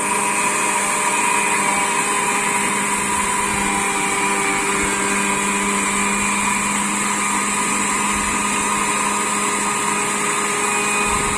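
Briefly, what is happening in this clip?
Small electric spice grinder running steadily with a constant-pitch motor whine as it grinds dried coriander seeds into a coarse powder.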